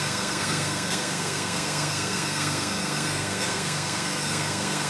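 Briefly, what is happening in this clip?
Vacuum RF roller body-contouring machine running during treatment: a steady motor hum with a fast, regular pulsing, and a thin steady whine over it.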